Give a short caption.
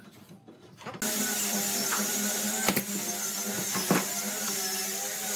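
Wooden strips knocking as they are handled.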